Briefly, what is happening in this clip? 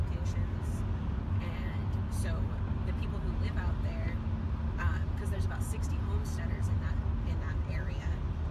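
Steady low rumble of a vehicle driving on a wet highway, its engine and tyre noise heard from inside the cabin, with faint, indistinct voices underneath.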